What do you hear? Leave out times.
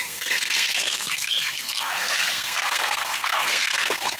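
African elephant feeding on water lily stalks: a dense crunching and rustling of wet plants, with a couple of short high chirps.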